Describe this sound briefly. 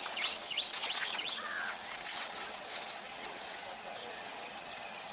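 Steady high-pitched drone of insects.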